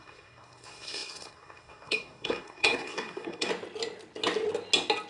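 Steel spoon stirring chunks of ash gourd in a thick gravy in an aluminium pot, with irregular clinks and scrapes of metal on the pot's sides starting about two seconds in.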